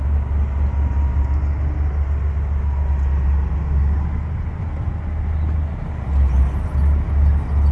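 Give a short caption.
Diesel engine of a Komatsu D60P bulldozer running with a deep rumble.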